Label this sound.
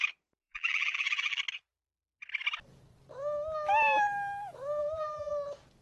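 cat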